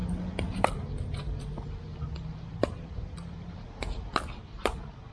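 Pickleball paddles hitting the ball in a rally: sharp single pops, a few spaced out, then three in quick succession about four seconds in, over a low steady hum.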